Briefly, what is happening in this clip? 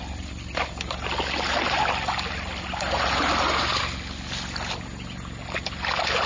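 Water sloshing and splashing as a long-handled garden rake with curved metal tines drags mud, sticks and weeds out of a beaver dam in shallow water, with small clicks of sticks and tines. The splashes come in several irregular pulls.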